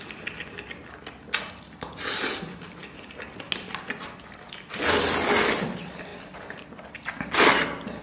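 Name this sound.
slurping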